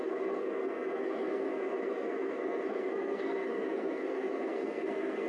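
Operating O-gauge model coal loader running steadily, its conveyor motor buzzing as small coal pieces rattle down into the hopper.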